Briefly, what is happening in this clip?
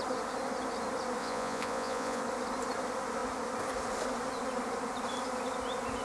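Prime swarm of honeybees humming steadily as it clusters on a currant bush.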